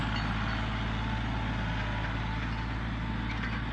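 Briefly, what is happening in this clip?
Kioti CK3510SE compact tractor's diesel engine running steadily.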